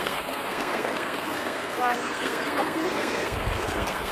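Steady rush of a river flowing over rocks. Wind starts buffeting the microphone about three and a half seconds in.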